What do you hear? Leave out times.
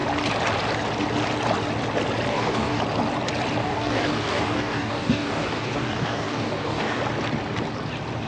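Wind on the microphone and water lapping against a small boat on open shallow water, over a steady low hum.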